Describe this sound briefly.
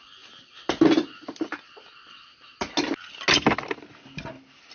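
Broken shards of cement sheeting dropped and tossed into a plastic basket, clattering and clinking in several separate hits.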